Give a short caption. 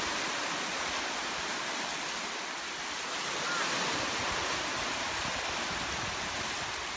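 Sea surf washing over and around a line of rocks and concrete blocks: a steady rushing that slowly swells and eases, with some wind on the microphone.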